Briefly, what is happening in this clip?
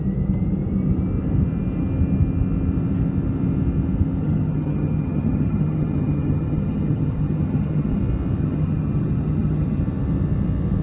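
Airbus A319 jet engines heard from inside the cabin during the take-off roll.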